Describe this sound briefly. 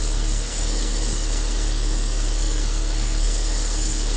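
Saab 9-5 2.0-litre turbo four-cylinder engine idling steadily, with a high-pitched squeak from the serpentine belt area, which the owner puts down to an aged serpentine belt.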